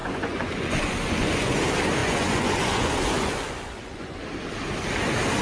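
A rushing noise that swells to its height about two and a half seconds in, eases a little later and builds again near the end.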